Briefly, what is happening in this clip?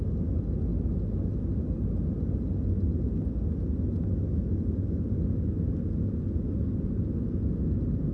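Airbus airliner's twin jet engines at takeoff thrust, with the wheels rolling down the runway, heard from inside the cabin: a steady, loud low rumble.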